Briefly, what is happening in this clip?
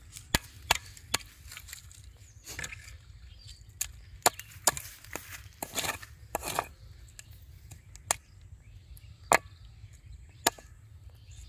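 Snail shells being cracked with a wooden block on a board: a string of sharp knocks and cracks, irregularly spaced.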